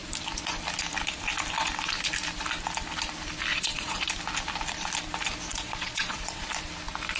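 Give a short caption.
Close-miked eating of rice with egg curry: wet chewing and many quick mouth clicks and smacks, with fingers squishing and mixing the rice on the plate.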